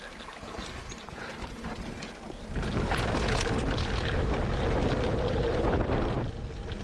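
Mountain bike riding down a rough, dry dirt trail: the tyres run over the dirt and the bike clatters with repeated knocks over bumps, with wind rumbling on the handlebar camera's microphone. It gets louder about three seconds in and eases again near the end.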